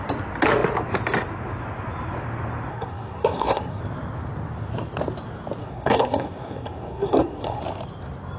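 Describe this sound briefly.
Scattered light metallic clicks and clinks as a sheet-metal AC disconnect box is handled and tools shift in a leather tool belt.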